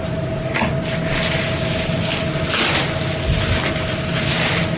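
A thin white sheet rustling as it is shaken out and spread over a wooden table, with one loud flap about three seconds in.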